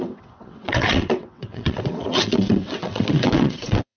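Hard plastic knocks, scrapes and rattles as a battery air pump is hooked onto a metal picture hanger on the side of a plastic cooler and the cooler is handled. The sound drops out abruptly for a moment near the end.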